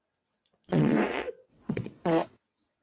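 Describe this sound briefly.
Audio of a short meme video playing back: a string of short, loud, low-pitched blasts.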